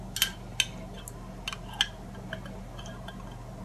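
Metal spoon clinking and scraping against a glass jar while scooping out jam: a few faint, sharp clicks over a low steady hum.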